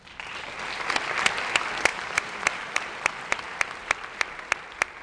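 Audience applauding, starting about half a second in, with one clapper close by standing out in sharp, even claps about three a second.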